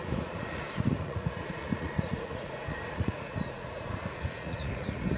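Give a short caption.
Jet airliners taxiing, a Boeing 787-8 Dreamliner and a Boeing 737, their engines at taxi idle giving a steady hum and whine, with irregular low rumbles throughout.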